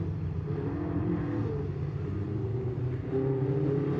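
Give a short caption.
BMW 2002 rally car's four-cylinder engine revving hard, its pitch rising and falling again and again through acceleration, lift-off and gear changes.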